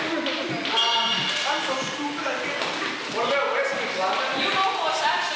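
Indistinct talking in a large room, with several voices and no single voice standing out.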